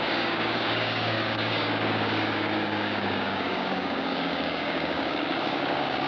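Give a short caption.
Diesel engine of a John Deere farm-stock tractor working at full load while pulling a weight-transfer sled.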